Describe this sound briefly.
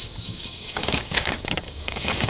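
Steady, high-pitched chorus of insects chirring, with scattered clicks and knocks of objects being handled.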